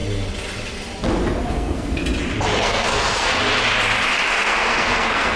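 Clapping in a large sports hall from a small group, the gymnasts applauding one another, starting about two and a half seconds in. A single thump comes about a second in.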